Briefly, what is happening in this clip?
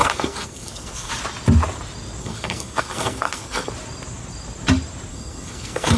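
Wooden lumber boards being handled: a few short knocks and clunks as the boards are lifted and stood on end.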